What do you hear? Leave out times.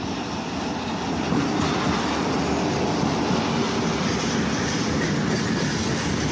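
Electric locomotive hauling a train of tank wagons.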